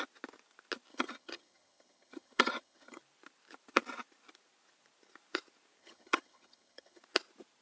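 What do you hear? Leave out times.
Hand-embroidery needle and thread being worked through fabric in stem stitch.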